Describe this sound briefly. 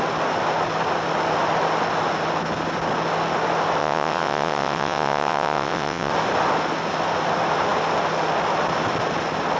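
A Phoenix bass boat running at about 78 mph: a loud, steady rush of wind and water, with a steady low hum from the outboard motor underneath.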